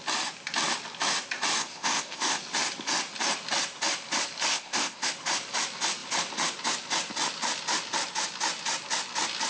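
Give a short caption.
Fleischmann 135/2 toy stationary steam engine running, its exhaust giving a steady rhythm of hissing puffs.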